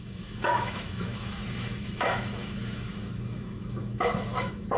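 A spatula knocking and scraping against a square copper-coloured nonstick frying pan as food is scraped out of it: about five short, sharp clicks spread out, with a low steady hum underneath.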